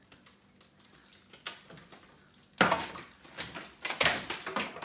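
Long wooden boards knocking and clattering as they are pulled down and handled during demolition of a plank wall, with scattered small knocks and two loud clatters about three and four seconds in.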